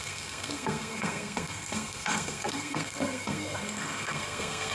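Chopped onion sizzling in hot oil in a non-stick frying pan while a wooden spoon stirs it, knocking against the pan in a string of irregular taps starting about a second in.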